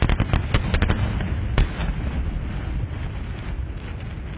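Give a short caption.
Aerial firework shells bursting in quick succession, sharp bangs mixed with crackling, with two short falling whistles.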